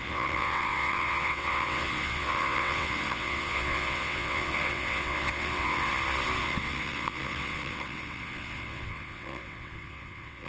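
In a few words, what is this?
ATV engine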